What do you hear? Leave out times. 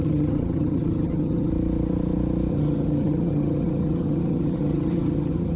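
Suzuki DR-Z400SM supermoto's single-cylinder four-stroke engine running at a steady cruising pitch under the rider.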